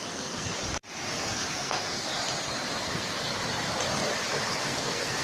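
Shallow rocky stream running steadily over stones, breaking off for an instant about a second in; a single sharp click sounds about two seconds in.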